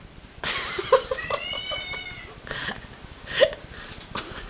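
Kitten meowing once, a drawn-out call of about a second, about one and a half seconds in. Scattered sharp knocks and taps come before and after it as the kitten plays.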